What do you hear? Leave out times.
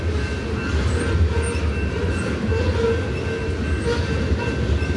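Loaded covered hopper cars of a grain train rolling past at speed: a steady rumble with a continuous clatter of wheels over the rails.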